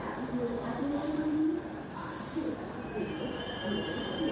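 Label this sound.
train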